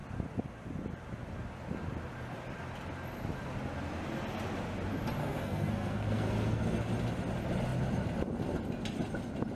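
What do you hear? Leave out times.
Street trams passing close on street track: the low hum of the motors swells and fades while the steel wheels clatter and knock over rail joints and switches.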